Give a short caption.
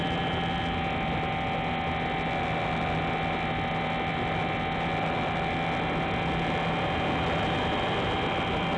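Motor and spinning propeller of an R/C Super Cub model airplane in flight, heard close up from an onboard camera as a steady, loud hum under a rush of wind.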